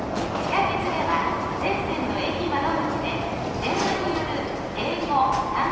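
Steady rumble of a subway train at a station platform, with people's voices over it.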